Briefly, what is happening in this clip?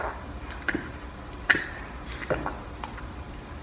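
A person gulping cold cream soda from a plastic cup.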